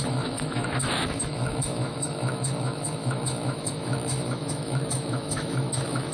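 Scale model duplex Corliss tandem compound steam engine running steadily. Its valve gear and linkages tick several times a second over a low hum that pulses in time with the engine.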